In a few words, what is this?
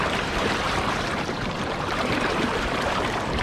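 river water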